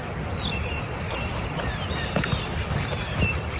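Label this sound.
birds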